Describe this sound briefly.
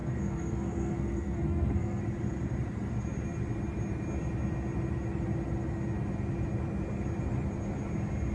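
Helicopter engine and rotor noise: a loud, steady drone with a high, steady whine over it.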